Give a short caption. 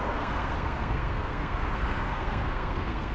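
Steady rushing noise of riding a bicycle along a road: wind on the microphone mixed with road noise.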